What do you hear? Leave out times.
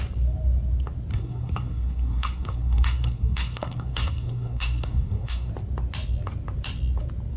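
A hand screwdriver turning a wood screw into a pine board.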